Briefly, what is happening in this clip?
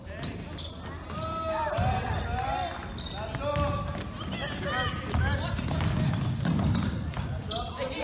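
Basketball game in a gym: the ball bouncing on the hardwood floor in repeated sharp knocks, with short high squeaks of sneakers on the court, under players' and spectators' shouts in the echoing hall.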